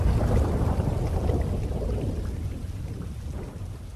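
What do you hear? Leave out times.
A rolling rumble of thunder with rain.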